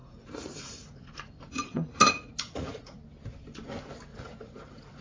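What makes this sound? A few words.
chopsticks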